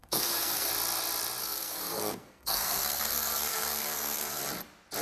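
Small cordless power driver running in two runs of about two seconds each, driving screws that hold the rear bumper cover in at the wheel well. The first run winds down in pitch as it stops.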